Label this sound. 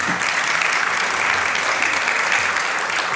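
audience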